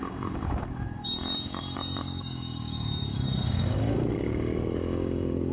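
Motorcycle engines running as bikes ride along the street, one engine rising in pitch and getting louder from about three and a half seconds in.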